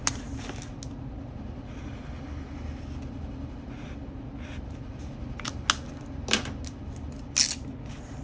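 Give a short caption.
Scratchy pen-on-paper strokes and paper rustles from annotating a paperback book, coming in short bursts, with a few sharp loud clicks (three stand out.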